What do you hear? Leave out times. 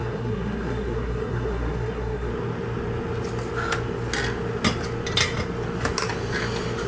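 A steady, fan-like electrical hum with a low drone.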